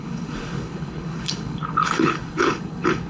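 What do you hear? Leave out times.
A crisp snap as a piece is broken off a sesame bar.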